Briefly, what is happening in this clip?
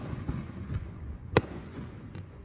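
Aerial firework shells bursting overhead.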